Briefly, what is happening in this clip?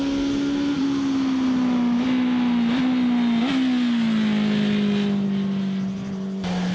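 BMW S1000RR inline-four sport bike engine running hard through bends. Its pitch climbs and falls with the throttle and drops sharply at several gear changes.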